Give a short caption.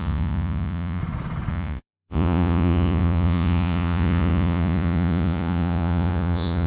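Roadside traffic noise, a steady rumble of passing vehicles.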